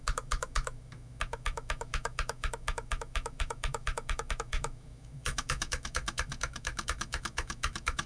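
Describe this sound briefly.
Typing on a James Donkey S2 low-profile mechanical keyboard with Gateron Brown low-profile 2.0 switches and PBT low-profile keycaps.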